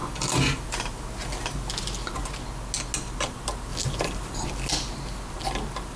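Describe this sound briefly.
Scattered light clicks and metal clinks of a screwdriver working on a temperature probe's mounting bracket as it is loosened and turned.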